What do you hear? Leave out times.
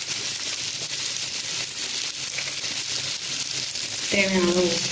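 Sliced ivy gourd (kovakkai) sizzling in hot oil in a pan while being stirred, with short scrapes and taps of the spatula against the pan scattered through a steady sizzle.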